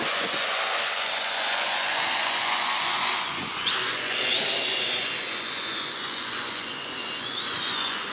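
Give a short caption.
Tarot T810 hexacopter's six brushless motors and 15-inch carbon propellers whirring in low flight, with a high motor whine that wavers in pitch.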